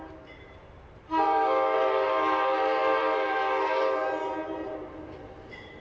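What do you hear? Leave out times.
A MARC commuter train's horn sounds a multi-note chord in long blasts, with one short blast before the last, as the train approaches and passes.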